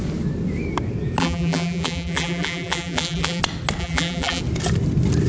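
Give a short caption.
Knife blade chopping into a wooden stake held against a log.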